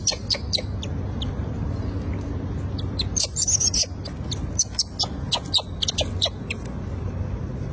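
Infant rhesus macaque crying: short, high-pitched squeaks and shrieks in quick runs, falling quieter near the end.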